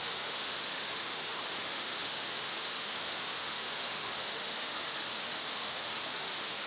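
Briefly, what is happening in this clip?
Steady rush of water from a mountain waterfall and river, an even hiss with no rhythm, its tone shifting slightly a few times.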